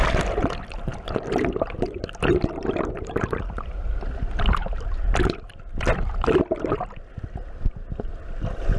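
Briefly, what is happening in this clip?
Water rushing and gurgling around a camera riding down a water slide, with many irregular knocks.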